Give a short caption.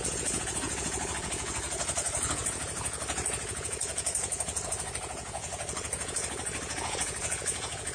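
Mini tractor engine running steadily, pulling a plough through the soil, with a low, fast, even beat.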